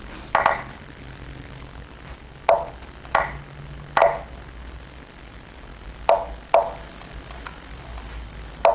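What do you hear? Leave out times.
Lichess piece-move sounds: short wooden clicks, one for each move played by either side in a fast bullet game.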